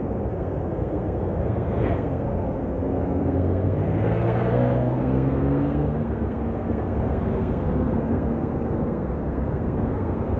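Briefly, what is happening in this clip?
Road and wind rumble from driving in traffic close behind a Mercedes-Benz coach.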